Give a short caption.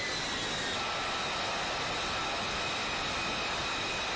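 F-35B's Pratt & Whitney F135 jet engine and lift fan running at high power in a vertical landing, a loud, steady rush of jet noise.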